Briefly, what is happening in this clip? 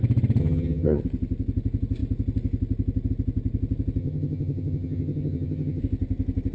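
Honda Rancher 420AT's single-cylinder four-stroke engine running under throttle as the ATV is ridden.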